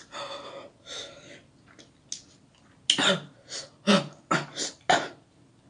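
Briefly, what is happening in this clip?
A person breathing hard and blowing out through the mouth against the burn of very spicy noodles.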